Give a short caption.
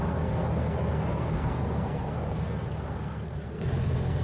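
Piston engine and propeller of a single-engine light tow plane running steadily on the ground as it taxis, a steady low drone whose pitch shifts abruptly a few times.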